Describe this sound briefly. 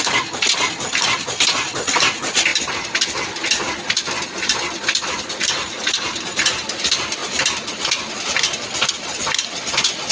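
A large 26 hp stationary single-cylinder diesel engine with twin flywheels running steadily at speed.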